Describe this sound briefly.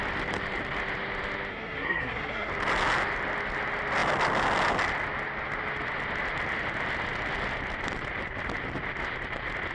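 Wind rushing over the microphone of a Honda sportbike rider at road speed, with the bike's engine running under it, its pitch slowly rising and falling.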